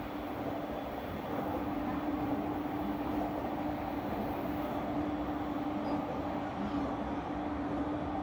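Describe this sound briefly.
Running noise of a Shōnan–Shinjuku Line commuter train heard from inside the carriage at speed: a steady rumble with a constant hum.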